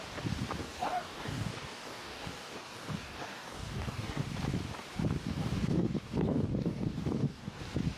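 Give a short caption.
Road-race ambience: runners' footsteps on asphalt and faint voices.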